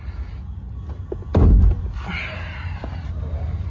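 A single loud thunk about one and a half seconds in as the Kia Seltos's hood release is pulled from the driver's footwell and the hood latch pops, followed by softer rustling.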